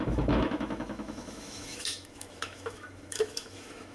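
Spatula scraping cake batter out of a stainless-steel Thermomix mixing bowl, followed by several sharp taps of spatula on bowl.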